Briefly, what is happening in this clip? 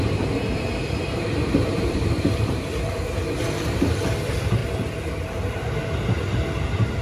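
A train running on rails: a steady rumble with rail noise that grows slowly louder over the stretch.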